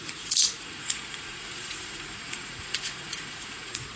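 Small plastic charms and beads clicking against a clear plastic cup as the charms are picked out: a few sharp clicks in the first second, then only faint scattered ticks.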